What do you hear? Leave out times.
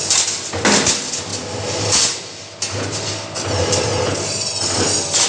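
2D CNC flat-steel bending machine working 3×8 mm flat steel strip.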